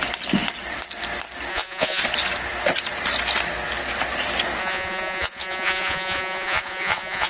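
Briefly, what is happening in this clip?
Metalworking shop sounds: irregular metallic clinks, taps and knocks of steel parts being handled and worked, over a steady low machine hum.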